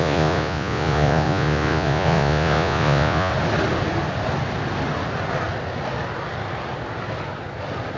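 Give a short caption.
Twin J79 turbojets of F-4EJ Kai Phantom II fighters roaring at take-off thrust as they roll down the runway and lift off.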